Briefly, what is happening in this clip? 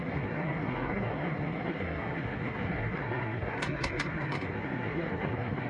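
Steady running noise of an E4 series Max double-decker Shinkansen at speed, heard inside the upper-deck Green Car: a dense rumble and rush with a faint steady high whine.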